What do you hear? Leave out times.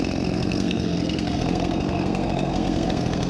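Husqvarna 576XP two-stroke chainsaw running at high throttle as it cuts into a poplar trunk.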